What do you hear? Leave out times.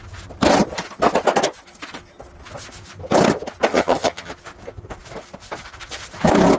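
Luxury vinyl planks being laid and fitted together.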